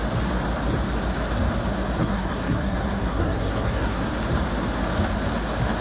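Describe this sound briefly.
Very heavy rain falling steadily on a car, heard from inside the cabin.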